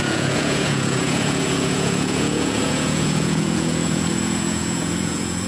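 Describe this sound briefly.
A motor engine running steadily, its hum slowly fading, with a faint steady high tone above it.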